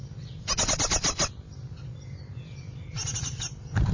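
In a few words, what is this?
great tit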